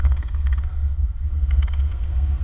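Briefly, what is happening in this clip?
Subaru Outback 2.5 driving on a snowy road, heard from outside the car: a loud, steady low rumble of engine and running gear, with scattered clicks and knocks.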